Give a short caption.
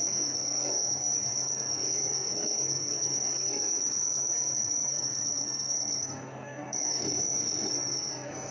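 Warco 280 metal lathe running with a steady hum while a parting tool cuts a relief groove in a steel bar.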